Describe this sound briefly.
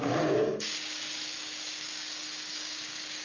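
Datron CNC machine running an automatic tool change. Its axis drives whine, rising and falling in pitch as the head moves.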